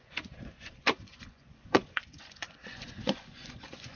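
A spade being driven into firm, cracked mud: about half a dozen sharp, irregular knocks, the loudest about two seconds in.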